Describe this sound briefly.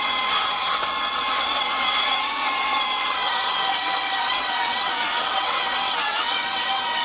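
Milwaukee M18 FUEL 6-1/2-inch brushless cordless circular saw making a long continuous cut through OSB: a steady, high whine whose pitch dips slightly under load.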